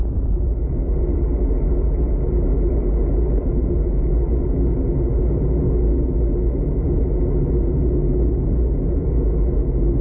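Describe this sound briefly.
Steady rumble of wind over the microphone and tyre noise on asphalt from a road bike rolling along at speed.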